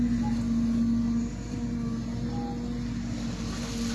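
An engine running at a steady speed, a continuous steady drone.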